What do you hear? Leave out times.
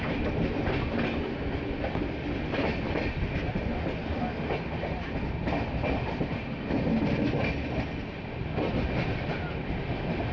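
Indian Railways passenger coach running along the track, heard from a coach window: a steady rumble of wheels on rail with irregular clickety-clack over rail joints.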